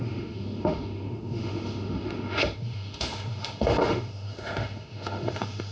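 A cardboard smartwatch box being handled and opened, lid lifted off: a handful of soft knocks and rustles, the loudest about three and a half seconds in, over a steady low hum.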